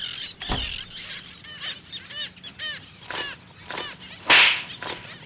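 A string of short honking bird calls, one every half second or so. A sharp knock comes just under a second in, and a loud, brief rushing burst about four and a half seconds in.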